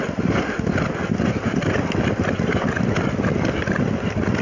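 Polo ponies galloping over grass turf: a dull, irregular drumming of many hooves, with a few faint sharp clicks.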